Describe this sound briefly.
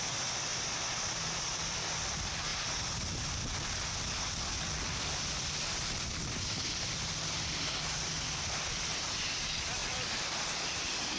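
Steady rushing wind noise on the phone's microphone while moving down a ski slope, with a continuous hiss of snow.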